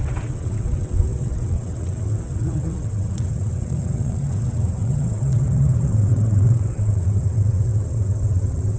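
A steady, high-pitched insect trill, one unbroken tone, over a low rumble that grows louder about five and a half seconds in.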